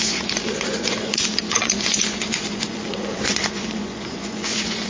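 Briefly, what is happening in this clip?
Sharp metallic clicks from a brass-framed 1851 Colt Navy .44 cap-and-ball revolver as its action is worked by hand.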